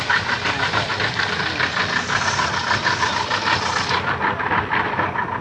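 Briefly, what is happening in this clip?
Outboard motor pushing a longboat along, running steadily.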